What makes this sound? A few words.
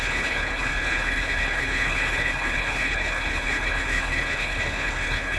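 hum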